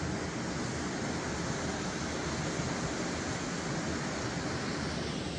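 Steady rushing noise of water jetting from a dam's outlet into the river below, with wind buffeting the microphone.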